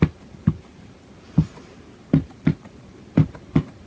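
Stampin' Up Classic ink pad dabbed face down onto a large red-rubber marbled background stamp to ink it: about eight short, sharp taps at irregular intervals.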